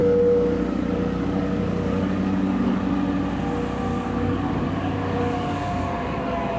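JR Kyushu 817 series electric train pulling into a station, its motors whining in a slowly falling pitch as it brakes, over steady running noise. A brief louder steady tone sounds about half a second in.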